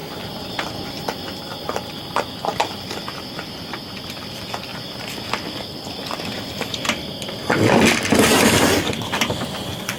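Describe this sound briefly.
Raccoons feeding up close: scattered small clicks and crunches of eating.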